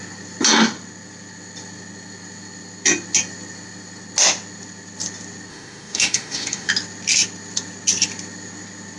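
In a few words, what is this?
kitchen utensils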